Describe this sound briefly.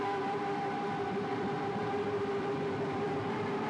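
A post-rock band's electric guitars playing live through amplifiers: a loud, steady wall of held notes.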